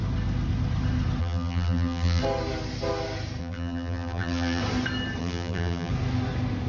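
BNSF freight train's diesel locomotives passing close, engines running with a heavy steady drone, and the horn sounding a chord in two short blasts about two seconds in. Scattered high squeals follow as the cars roll by.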